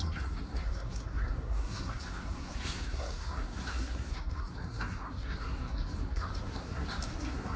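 Water dripping and trickling in small irregular patters over a steady low rumble.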